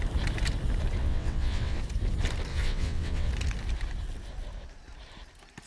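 Mountain bike descending a dirt trail at speed: wind buffeting the camera microphone, with tyre rumble and scattered knocks and rattles from the bike over the ground. The noise dies down about four and a half seconds in.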